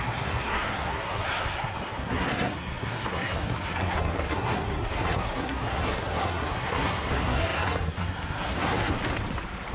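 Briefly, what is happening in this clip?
Wind buffeting the microphone over the rush and splash of water along the hull of an RS K6 sailboat sailing fast downwind, with a few louder surges of spray.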